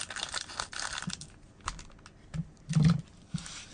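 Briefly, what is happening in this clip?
Foil wrappers of Panini Donruss trading card packs crinkling in irregular spells as the packs are handled and stacked.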